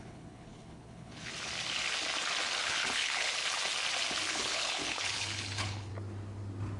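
Spice-coated small whole fish frying in hot oil in a pan, sizzling with dense crackling. It starts about one and a half seconds in and cuts off suddenly about five and a half seconds in.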